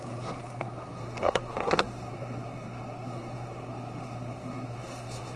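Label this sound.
machine hum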